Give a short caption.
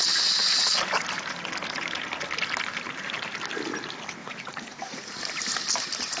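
Garden hose spray nozzle running with a steady hiss, the water splashing onto Muscovy ducks drinking from the stream.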